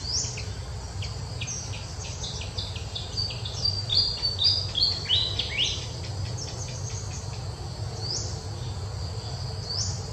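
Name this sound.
insects and birds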